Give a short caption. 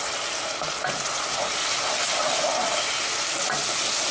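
Frying in a steel pot.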